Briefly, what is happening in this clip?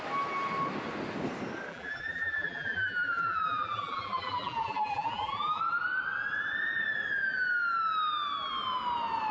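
Police siren in wail mode.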